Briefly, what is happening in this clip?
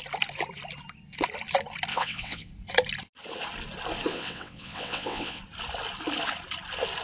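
Shallow water splashing and trickling in irregular bursts as a person wades through it and pushes a metal pot along the surface.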